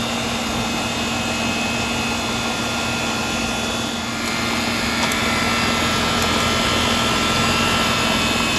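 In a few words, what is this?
air conditioner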